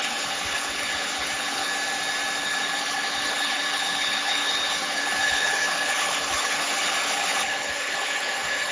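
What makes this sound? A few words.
line boring machine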